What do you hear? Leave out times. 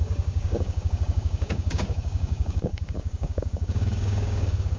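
Honda Big Red 700 UTV's single-cylinder engine running under way.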